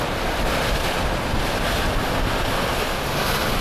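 Water rushing and splashing from the bow wave and wake of a passing Baglietto MV13 motor yacht, with wind buffeting the microphone as a steady low rumble.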